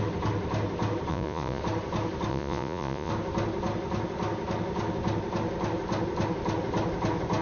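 Giant vintage Fairbanks Morse three-cylinder stationary engine running steadily after an air start, with an even, sharp exhaust beat about four to five times a second over a low steady rumble.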